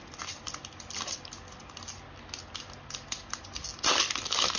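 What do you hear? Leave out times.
Foil Pokémon card booster pack being handled and torn open by hand.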